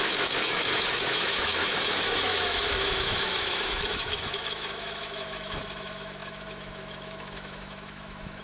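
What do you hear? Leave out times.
FunCopter V2 electric RC helicopter flying: whine of its motor and spinning rotors, the pitch rising and falling with throttle.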